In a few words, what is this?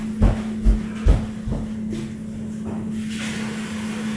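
footsteps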